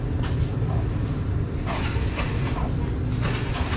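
A kitten chewing wet cat food at close range, with irregular short wet smacks and clicks, over a steady low rumble.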